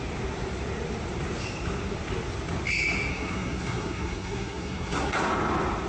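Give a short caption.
Squash rally on a glass court.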